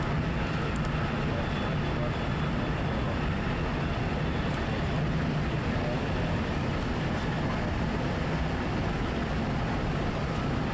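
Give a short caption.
Passenger train running steadily, heard from inside the coach: an even rushing noise with a low hum that holds level throughout.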